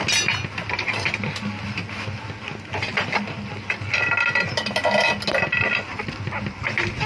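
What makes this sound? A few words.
puppy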